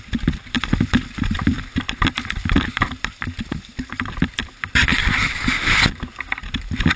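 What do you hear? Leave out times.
Mountain bike running fast down a rough dirt trail: rapid rattles and knocks from the bike over bumps, tyre rumble, and wind on the microphone.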